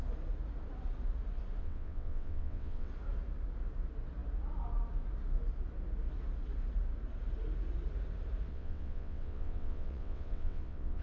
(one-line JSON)
{"title": "berlin, holocaust monument - unusual acoustics", "date": "2022-06-14 16:14:00", "description": "The Memorial to the Murdered Jews of Europe in Berlin is in many ways an interesting site, with an unusual acoustics when you go inside.", "latitude": "52.51", "longitude": "13.38", "altitude": "31", "timezone": "Europe/Berlin"}